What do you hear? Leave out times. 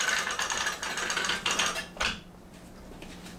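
King Quilter II longarm quilting machine sewing a long basting stitch.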